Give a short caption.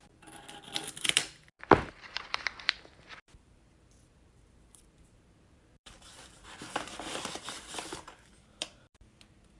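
Homemade paper blind bag being handled, opened and unwrapped by hand.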